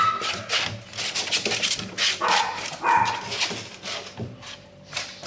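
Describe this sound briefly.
Small dogs giving short, high yips and whines over scuffling and rustling.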